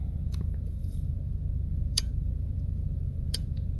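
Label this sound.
rumble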